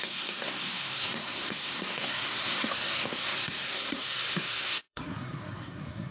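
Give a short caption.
Hand hammer striking red-hot chainsaw-bar steel on a steel post anvil, forging a knife blade: fast, dense blows with the anvil ringing. After a break the strikes come sparser over a low rumble.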